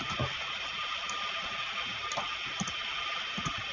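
Computer keyboard keys clicking a few times at irregular intervals over a steady background hiss.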